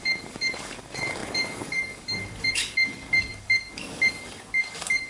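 UNI-T UT203 clamp meter's non-contact voltage detector beeping, short high-pitched beeps about three to four a second, as it is run along a mains cable. The steady beeping signals a live phase conductor under the jaw, on the stretch of cable before the break.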